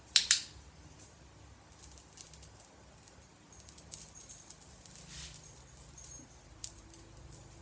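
Two sharp clicks a little under half a second in, as a handheld blue laser pointer is switched on, then a faint low steady hum with a few faint ticks while the beam singes beard hair.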